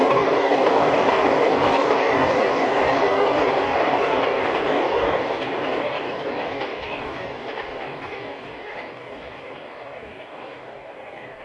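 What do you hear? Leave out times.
381-series electric train running past, its wheels rumbling and clattering on the rails.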